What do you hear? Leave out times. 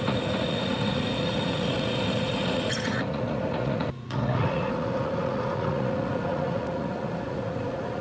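Milling machine spindle running steadily while an end mill cuts cast aluminum.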